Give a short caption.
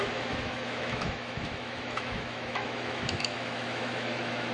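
Hand wrench clinking on bolts as they are tightened: a few sharp metal taps.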